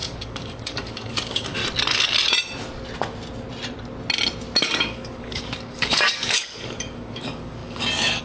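Steel leaves of a leaf spring clinking and scraping against each other and on a concrete floor as the spring is split apart, with short bursts of metallic clatter and sharp clinks.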